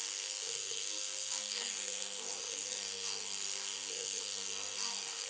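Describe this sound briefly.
Electric tattoo machine buzzing steadily as the needle works ink into the skin.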